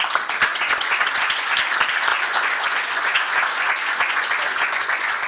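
Audience applauding: many hands clapping together, loud and dense, fading out at the end.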